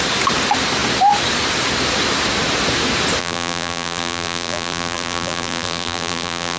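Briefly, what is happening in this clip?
Water poured from a plastic bottle into a camping kettle, a thin, steady trickle.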